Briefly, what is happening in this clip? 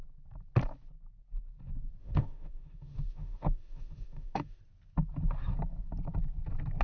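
Battery-powered 12-volt ride-on toy four-wheeler driving over pavement: a low rumble and rattle with many sharp knocks as it jolts along.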